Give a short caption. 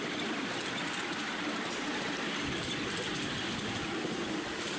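Miniature railway train running steadily along the track, heard from a passenger car riding behind its BR class 37 miniature locomotive: the wheels rolling on the rails make a continuous, even rumble.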